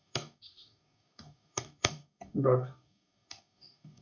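About five separate computer keyboard keystrokes, spaced irregularly over a few seconds, as a line of code is edited.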